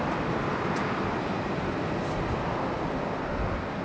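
Airbus A350-900's twin Rolls-Royce Trent XWB turbofans at climb power as the airliner climbs away after takeoff: a steady jet rumble, slowly fading toward the end.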